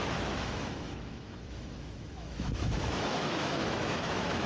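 Small sea waves breaking and washing up over a sandy shore: a steady rushing wash that eases off in the middle and builds again, with wind on the microphone. A single sharp thump nearly three seconds in is the loudest moment.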